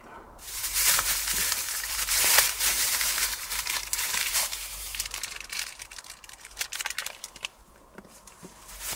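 Plastic food packaging being torn open and crinkled by hand. It starts about half a second in as a dense rustle and tears, then thins to scattered crinkles with a sharp click near the end.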